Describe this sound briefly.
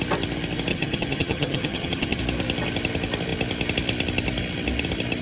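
Compact track loader's diesel engine running steadily under load while its stump-removal attachment digs into the ground.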